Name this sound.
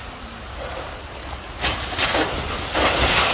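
building fire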